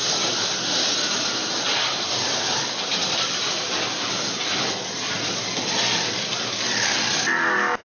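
Slot cars running on a wooden track: small electric motors whirring and pickup braids hissing along the rails in a steady stream. A brief louder burst comes near the end, and the sound then cuts off suddenly.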